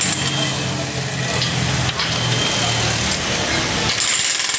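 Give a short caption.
Jackhammers rapidly hammering concrete, a loud, continuous chatter.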